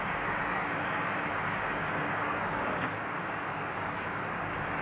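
Plywood double-sizer panel saw running: a steady mechanical whir of saw motors with a hum, which drops a little in level about halfway through.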